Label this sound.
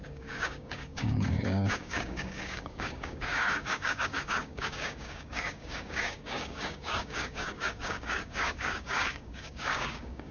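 rubbing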